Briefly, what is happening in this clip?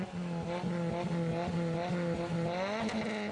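A car engine revving hard, its pitch rising and dropping several times, as a modified car pulls away.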